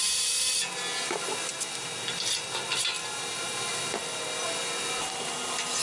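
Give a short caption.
Power drill bit cutting the heads off the rivets that hold a sheet-metal switch box to the fan housing, in five short bursts.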